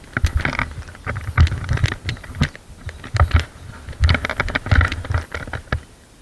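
Mountain bike clattering and rattling over a packed-dirt jump trail, with several heavy thuds as the wheels hit the ground and the bike jolts over bumps; it goes quiet near the end.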